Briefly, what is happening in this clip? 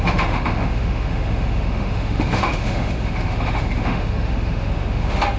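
Kobelco SK140 excavator's diesel engine running steadily.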